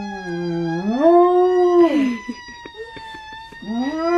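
Dog howling: long, drawn-out howls that slide up in pitch, hold, then fall away, with a higher, steadier note carrying on in the gap before the next howl rises near the end.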